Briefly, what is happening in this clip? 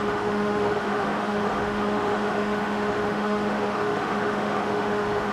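Steady machine hum over a hiss, unchanging throughout: workshop room tone.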